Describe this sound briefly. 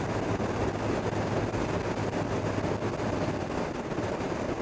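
Motorcycle riding at road speed heard from a bike-mounted camera: heavy wind rush over the microphone with the engine's steady hum underneath.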